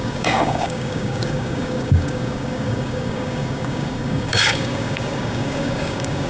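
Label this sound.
utensils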